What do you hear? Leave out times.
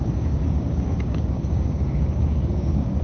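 Steady outdoor background noise: a low, even rumble, with faint high-pitched chirping and a few small clicks over it.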